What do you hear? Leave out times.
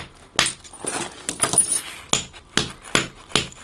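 Antler hammer striking a flint adze roughout held on a leather knee pad.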